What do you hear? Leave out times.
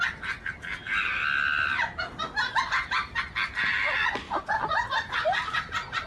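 Chickens squawking and clucking in alarm.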